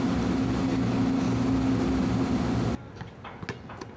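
Steady room hum of ventilation noise with a low drone. It cuts off suddenly about three seconds in, leaving a much quieter background with a single sharp knock near the end.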